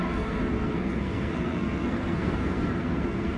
Soundscapes > Urban
Cargo train passing by at a close range. Recorded on Zoom H4n Pro (stock mics)